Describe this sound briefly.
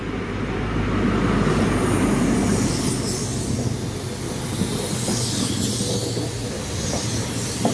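InterCity 125 High Speed Train passing: the leading Class 43 diesel power car's engine swells past first.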